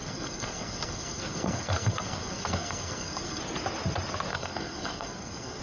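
Insects trilling steadily in high, thin tones from the riverside vegetation, with a few sharp knocks and clicks about one and a half seconds in and again around the middle.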